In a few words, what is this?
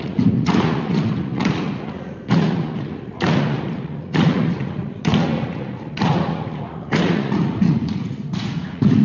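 marching footsteps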